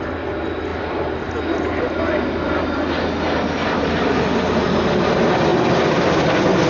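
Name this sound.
jet aircraft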